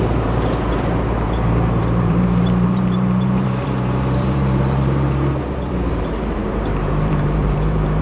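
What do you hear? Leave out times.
Diesel vehicle's engine running with tyre and road noise, heard from inside the cabin while driving.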